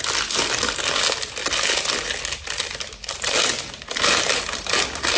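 Packaging crinkling and rustling as it is handled and unwrapped during an unboxing, in a few louder surges toward the end.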